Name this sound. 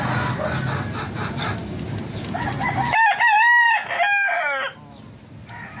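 rooster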